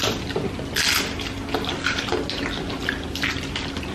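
Crunchy taco shells being bitten and chewed: irregular crisp crunches, the loudest about a second in.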